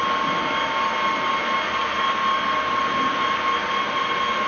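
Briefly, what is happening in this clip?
Victor 1630 gearhead lathe running at a constant speed: a steady whir with a steady high whine from the geared headstock.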